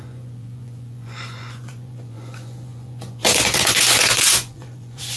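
A tarot deck being shuffled: a quick flurry of cards riffling against each other for about a second, about three and a half seconds in.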